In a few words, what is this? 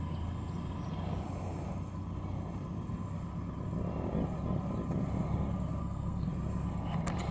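cricket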